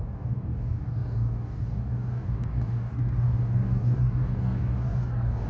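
Low, steady engine hum of a vehicle, growing louder through the middle and easing off near the end, over outdoor background noise.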